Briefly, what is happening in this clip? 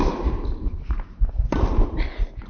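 Tennis rally.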